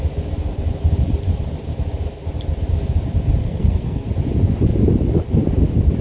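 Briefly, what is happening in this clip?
Low, steady rumble with wind on the microphone.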